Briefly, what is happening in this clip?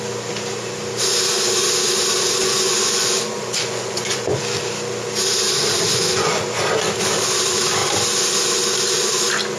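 Homemade wooden glass-printer rig being worked by hand.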